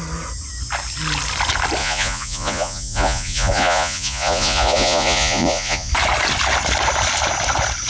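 Bare feet splashing and squelching through shallow, muddy paddy water, a string of irregular sloshing steps.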